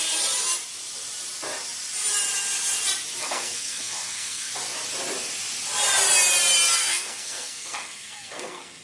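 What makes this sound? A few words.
bumper scraping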